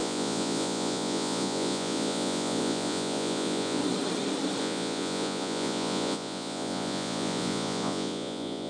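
Steady loud hiss of steam from the standing GWR Castle-class locomotive No 4079 Pendennis Castle, dropping in level about six seconds in and fading away near the end.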